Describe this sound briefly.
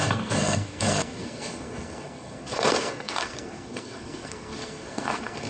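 Coffee-making in a small kitchen.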